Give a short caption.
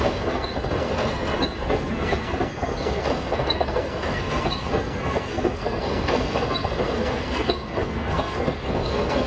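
Train of green passenger coaches rolling slowly past, its wheels clicking over the rail joints in a steady rhythm over a continuous rumble.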